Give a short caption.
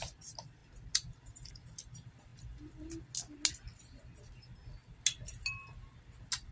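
Boiled blue crab shells being cracked and pulled apart by hand, with eating noises: irregular sharp clicks and crunches.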